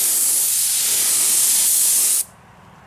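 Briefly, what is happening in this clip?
Aerosol can of Eastwood Diamond Clear spraying clear coat onto a bare, stripped aluminum grill shell. A loud, steady hiss that stops and starts again abruptly about a dozen times.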